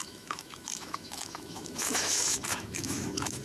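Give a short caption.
Close-miked eating of mugwort kalguksu noodle soup.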